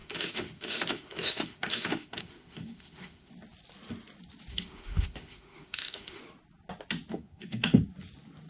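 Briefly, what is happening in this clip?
Metal hand tools and steel bolts clinking and clicking against an electric motor's end bell as it is worked on.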